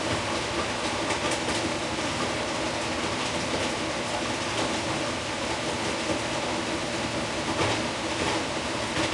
FACTORY Industrial Shredder
Here is an industrial shredder which is shredding shoe sole for recycling purposes.